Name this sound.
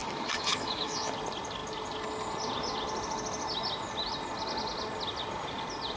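bird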